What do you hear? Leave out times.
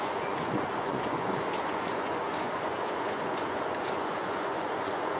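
Helsinki tram standing at a stop, its onboard equipment giving a steady hum with a few faint steady tones.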